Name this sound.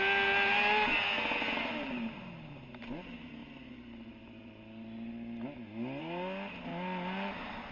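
motorcycle engine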